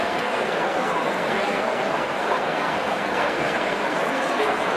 ambience large crowd ext plasa sant celoni amb grallers de fons
people, celoni, fons, sant, de, plasa, ambience, large, amb, grallers, ext, crowd